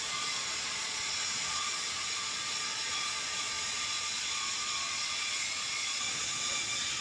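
Steady industrial machinery noise: a constant high hiss with a faint steady whine, unchanging throughout.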